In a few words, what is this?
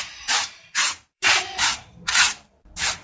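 spray can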